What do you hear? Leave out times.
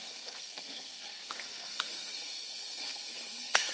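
Steady hiss of forest background ambience with a few faint, scattered clicks.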